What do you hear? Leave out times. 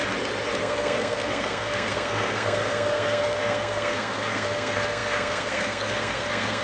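Model freight train rolling past on three-rail track, its wheels clicking in a steady, rapid rhythm over the rails, with a steady whine running alongside.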